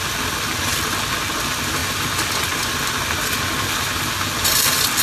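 Steady hiss of broth simmering in a clay nabe pot over a gas burner. A short rustle of leafy greens sounds about four and a half seconds in.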